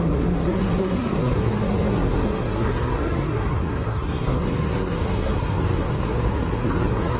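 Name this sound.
motorcycle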